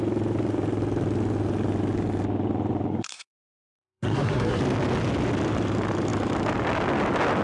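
Single-cylinder Yamaha SR motorcycle engine running steadily at cruising speed, heard from on the bike. The sound cuts out to silence for about a second just after the middle, then returns unchanged.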